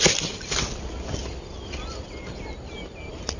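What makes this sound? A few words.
rustling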